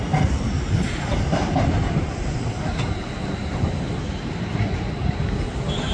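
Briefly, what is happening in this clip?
Heavy demolition machinery, excavators tearing down a steel-roofed hall, heard as a continuous mechanical rumble with metal clanking and squealing.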